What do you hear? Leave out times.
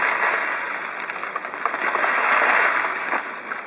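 Hatchrite granular incubation substrate pouring from its bag into a plastic takeaway tub: a continuous grainy hiss of granules landing.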